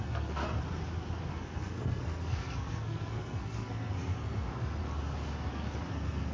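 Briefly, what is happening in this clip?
Road traffic noise: a steady low engine rumble with a broad background hiss, broken by a few faint clicks and knocks.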